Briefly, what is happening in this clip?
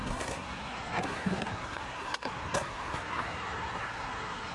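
Riding noise from a camera mounted on a moving bicycle: a steady rush of wind and rolling noise with several short clicks and rattles.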